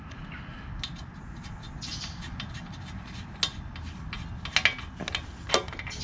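Small, irregular metal clicks and ticks as a nut is fitted and threaded by hand onto a small-engine carburetor's mounting stud, over steady low background noise. The sharpest clicks fall a little past halfway.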